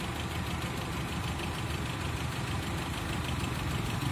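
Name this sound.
truck engine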